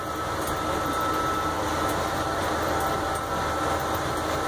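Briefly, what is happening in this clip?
Tractor engine running steadily as it tows a passenger wagon, with the even rumble and rattle of the ride and a thin steady whine over it.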